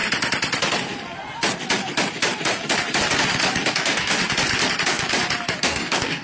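Celebratory gunfire at a wedding: many sharp shots in quick, irregular succession, over the voices of a large crowd of men.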